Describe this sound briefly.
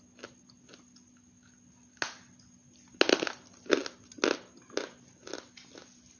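Half-roasted grey clay being bitten and chewed close to the microphone: an uneven run of sharp, dry crunches and crackles, some much louder than others.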